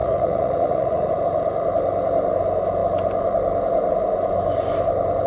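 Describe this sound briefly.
Radio-controlled scale tipper truck running, its electric drive and hydraulics giving a steady mechanical whine and hum as it drives slowly forward.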